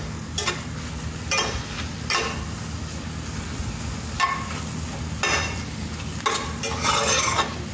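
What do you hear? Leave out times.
Spatula scraping and knocking against a stainless steel frying pan as sautéed spinach with peppers and spring onions is stirred and turned, in irregular strokes over a light sizzle of frying.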